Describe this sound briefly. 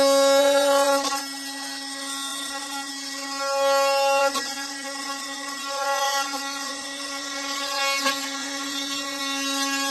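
Oscillating multi-tool buzzing at a steady pitch as its flat blade, held flush to the floor, cuts through the base of a wooden trim post.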